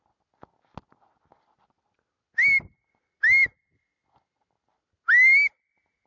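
A hunter whistling three times to call his hounds back: two short whistles a little under a second apart about two seconds in, then a longer one near the end, each sliding up at the start and then holding a high note. A few faint ticks come before them.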